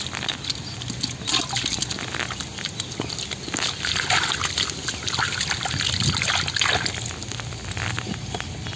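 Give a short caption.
Small birds chirping in quick, repeated short calls.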